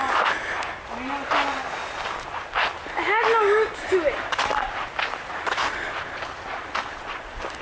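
Footsteps of a person walking up a dirt forest trail, steps landing unevenly, with a short wavering voice in the distance about three and a half seconds in.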